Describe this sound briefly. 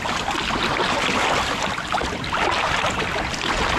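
Water sloshing and splashing against the hull of a small wooden fishing boat in irregular surges, with wind noise on the microphone.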